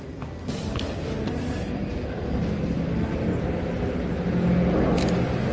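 Steady low background hum and rumble with a few faint clicks, and no speech.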